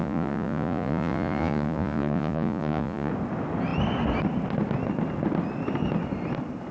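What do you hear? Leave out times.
Fireworks display: aerial shells bursting in a dense, continuous run of bangs and pops.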